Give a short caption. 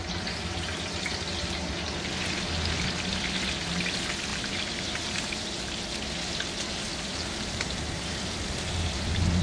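Masala-coated prawns sizzling and spattering steadily as they shallow-fry in hot oil in a pan.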